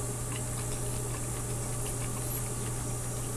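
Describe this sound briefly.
Mouth chewing soft, juicy melon flesh, with small wet clicks.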